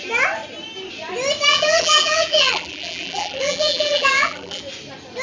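A toddler's high-pitched voice making two long drawn-out calls, about a second in and again about three and a half seconds in, with a short loud outburst near the end.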